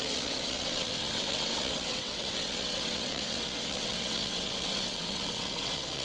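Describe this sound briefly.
Single-cylinder ATV engine running at a steady, even pace while the quad travels along a dirt trail.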